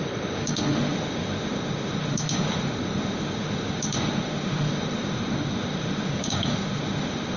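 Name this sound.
mouse click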